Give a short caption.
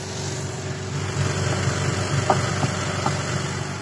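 Polytron PWM 7058 top-loading washing machine in an unbalanced spin.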